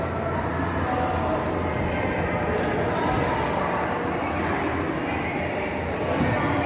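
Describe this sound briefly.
Indistinct voices echoing through a large concrete concourse, with footsteps on the hard floor.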